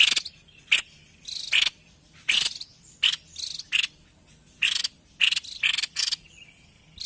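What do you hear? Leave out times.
Tepus dada putih babbler calling in a cage: series of short, high, chirping notes repeated in quick clusters.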